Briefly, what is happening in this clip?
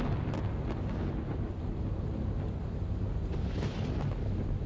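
Aerial firework shells bursting.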